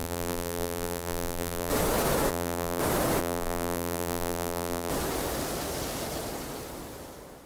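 Steady rushing wind, an even hiss across all pitches that fades gradually to silence by the end.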